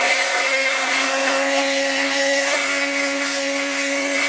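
A steady mechanical hum holding one constant pitch, over an even background hiss.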